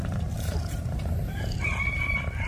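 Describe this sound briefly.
Tortoiseshell cat purring steadily close to the microphone as it is scratched under the chin.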